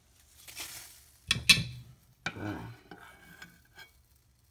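A metal utensil clanks sharply against a saucepan and bowl as boiled lemongrass and mint leaves are lifted out of the hot tea. A short hiss comes first, then two loud clanks about one and a half seconds in, another ringing clank about a second later, and a few lighter clicks.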